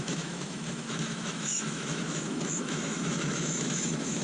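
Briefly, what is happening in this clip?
Electric motor and gear drivetrain of an Axial UTB18 Capra mini RC crawler running on a 3S battery, with the tyres crunching through snow as it climbs.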